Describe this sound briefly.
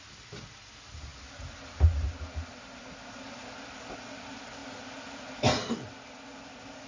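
Minced beef, onion and red pepper sizzling steadily in a frying pan, over a low steady hum.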